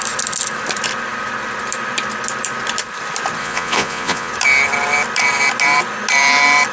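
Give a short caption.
Coffee being made at a kitchen counter.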